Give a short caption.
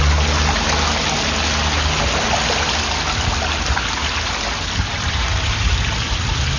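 Steady rushing of floodwater, with a low rumble underneath.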